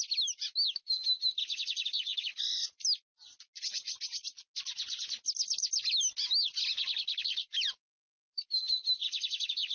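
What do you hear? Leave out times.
Lined seedeater (Sporophila lineola) singing.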